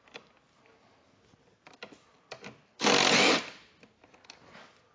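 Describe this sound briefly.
A Milwaukee compact cordless driver with an 8 mm socket runs in short bursts, backing out the bolts that hold a car's adaptive cruise control sensor.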